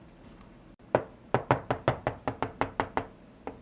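A quick run of about a dozen light, sharp knocks, roughly six a second, then one more near the end: a small hard-plastic toy figure tapped or hopped on the toy playset's floor.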